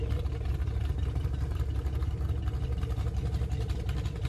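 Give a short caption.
Motorboat engine idling steadily: a deep, even rumble with a constant hum.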